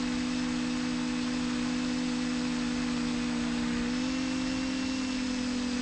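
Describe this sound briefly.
TBS Discovery Pro quadcopter's electric motors and propellers humming steadily while it hovers, heard from the GoPro on its frame. The several pitches of the hum shift slightly as the flight controller adjusts motor speeds to hold position. A thin, steady high-pitched whine runs beneath it.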